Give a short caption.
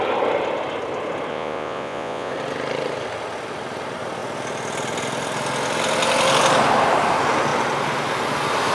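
Avro Vulcan XH558's four Rolls-Royce Olympus turbojets heard as the delta-wing bomber flies past.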